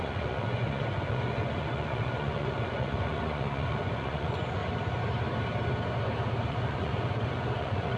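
Truck's diesel engine running in a steady low drone, heard from inside the cab as the truck rolls slowly along.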